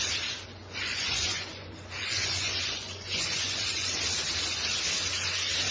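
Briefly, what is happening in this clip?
Handheld shower head spraying water into a golden retriever's wet coat, a loud hiss of spray.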